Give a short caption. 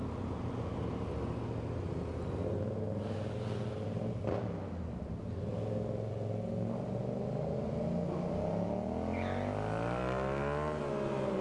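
Yamaha MT-07 parallel-twin engine with an aftermarket M4 exhaust, ridden inside a concrete parking garage. The engine note climbs and falls repeatedly as it is revved and shifted.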